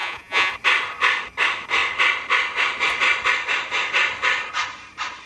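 Steam sound from a model New York Central streamlined steam locomotive's sound unit: rhythmic hissing chuffs that quicken from about two to about four a second, then fade out near the end as the engine moves away.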